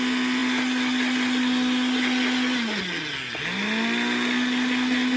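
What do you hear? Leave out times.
Electric kitchen mixer grinder grinding tomatoes with added water, its motor spinning up to a steady whine.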